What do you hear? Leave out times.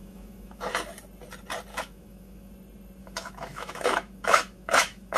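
Palette knife scraping and tapping paint onto a canvas and palette.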